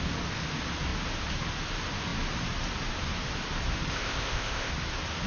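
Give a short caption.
Steady rain with thunder rumbling low underneath.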